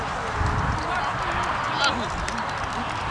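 Distant voices of players and spectators calling and talking around a soccer field, with a low rumble throughout and one brief louder call about one and a half seconds in.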